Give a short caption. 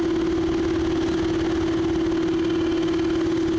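Electric commuter train heard from inside the driver's cab.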